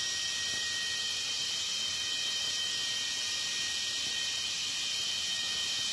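MiG-23BN's Tumansky R-29B-300 turbojet running steadily during a ground engine test: a loud, even rush of jet noise with a steady high turbine whine over it.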